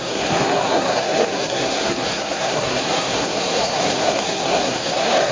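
Steady background din of a busy model railway exhibition hall, an even rumbling hubbub with no single sound standing out.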